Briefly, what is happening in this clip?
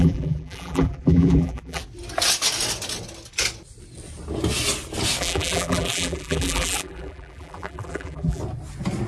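Hands and tools working in a sailboat's engine compartment: a run of knocks, clicks and clatter with rubbing.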